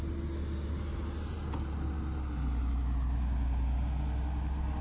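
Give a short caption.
Diesel engines of a Halla 145 wheeled excavator and a tipper dump truck running steadily as the excavator loads the truck and the truck drives off. A strong low rumble lies under the sound throughout.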